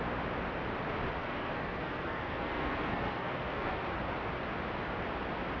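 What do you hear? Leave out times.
Steady, even hiss of static with no engine or motor tone in it, as from the empty audio channel of a recorded analog 5.8 GHz FPV video feed.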